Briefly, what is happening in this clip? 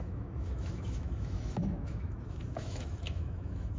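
Small scattered clicks and taps of a metal control rod being fitted into the plastic pivot of a Chevrolet Corsa Classic's manual side mirror.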